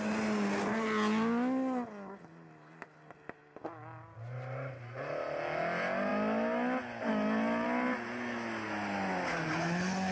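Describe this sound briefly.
Several rally cars, Ford Escort Mk2s among them, driven flat out one after another. The engines rev high and drop sharply again and again through the gear changes.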